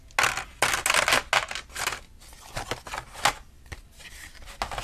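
Dice clicking and rattling together in a hand for about two seconds, then a few scattered sharp taps and light handling noises as game pieces and cardboard boards are moved.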